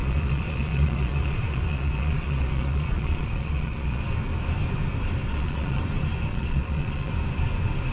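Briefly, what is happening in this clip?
Steady low mechanical rumble with a faint high whine, heard inside a turning Ferris wheel gondola.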